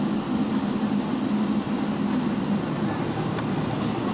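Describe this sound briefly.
Cabin noise of a Boeing 777-300ER taxiing after landing, heard from a window seat.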